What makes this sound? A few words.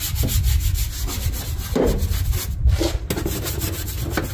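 hose spray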